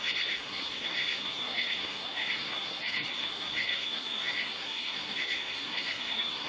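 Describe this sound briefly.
Night insects calling: a steady high trill.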